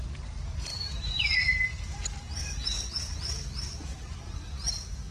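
Forest birds chirping: short high chirps, a louder call sliding down in pitch a little under one and a half seconds in, and a quick run of four chirps about two and a half seconds in, over a steady low rumble.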